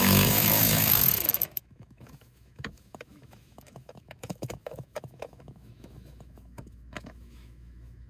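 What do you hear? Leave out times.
Cordless drill-driver running in three short bursts as it backs out the blower motor's three 8 mm screws.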